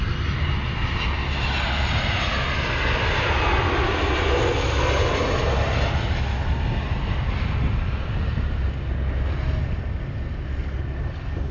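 Twin-engine jet airliner flying low overhead on its landing approach. A loud, steady engine roar sweeps past and tapers off near the end.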